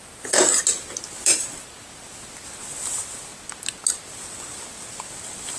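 A few sharp clicks and taps, the loudest about half a second and one and a half seconds in, with fainter ones around four seconds in.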